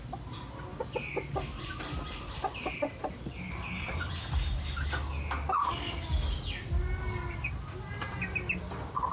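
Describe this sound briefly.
Rooster clucking.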